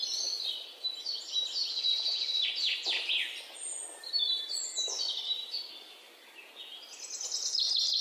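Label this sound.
bird chirps and thwacks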